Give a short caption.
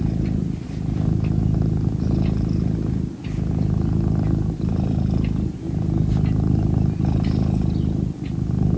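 Domestic cat purring steadily while being scratched under the chin.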